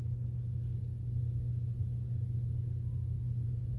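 A steady low hum that holds one level, with no other events.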